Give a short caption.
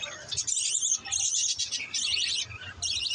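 A flock of budgerigars chirping and chattering together without a break: many overlapping quick, high chirps.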